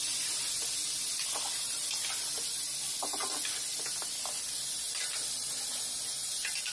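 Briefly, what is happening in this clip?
Metal spatula clicking and scraping against an aluminium pot as raw chicken pieces are stirred into spice paste, over a steady hiss.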